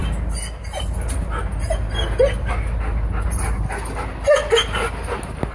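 A dog giving a few short, high whines, the loudest two in quick succession about four and a half seconds in, with small scuffs and clicks between.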